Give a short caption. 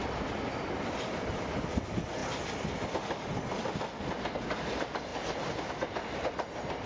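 NJ Transit locomotive-hauled commuter train passing close by: a steady rumble with wheels clicking over rail joints.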